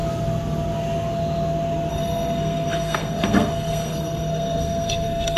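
Espresso machine running steadily with a level hum while it pushes water through a bottomless portafilter. A sharp click comes near the end.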